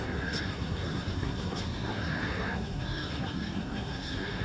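Small birds chirping repeatedly, short quick notes with some longer held notes, over a steady low rumble.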